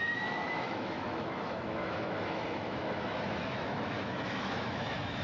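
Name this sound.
jet airliner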